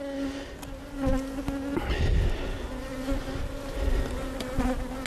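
Honeybees buzzing steadily around an open hive, a continuous hum. A few sharp knocks sound over it as the wooden hive boxes and frames are handled.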